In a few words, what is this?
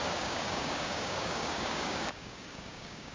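water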